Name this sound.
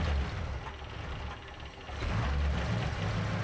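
car engine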